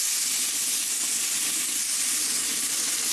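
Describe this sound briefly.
Noodles stir-frying in a hot wok: a constant sizzle with repeated scrapes and clicks of metal utensils tossing the noodles against the steel.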